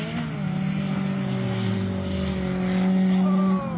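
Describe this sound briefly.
Two small four-cylinder cars, an Eagle Talon 2.0 and an Oldsmobile Achieva 2.3 Quad 4, racing flat out across a field.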